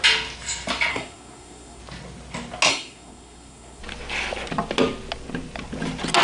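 Scattered light clicks, taps and short scrapes from handling a tape measure and pencil against a plywood panel in a steel frame, with a quick run of sharper clicks near the end.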